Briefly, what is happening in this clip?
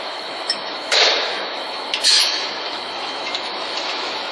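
Sharp knocks and clacks as the plastic bottle guide and metal parts of a rotary capping machine's turntable are handled and fitted.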